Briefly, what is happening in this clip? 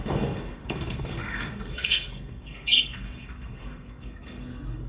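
Indian ringneck parakeets giving short, harsh squawking calls, about four of them.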